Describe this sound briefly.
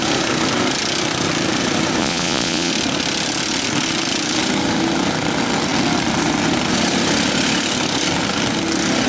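Several riding lawn mower engines running together, a steady small-engine drone with no sudden crashes or revs standing out.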